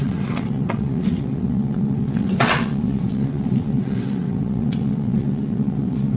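Light handling sounds from a paper sticker sheet and metal tweezers as a planner sticker is placed: a few soft clicks and one brief paper crackle about two and a half seconds in, over a steady low hum.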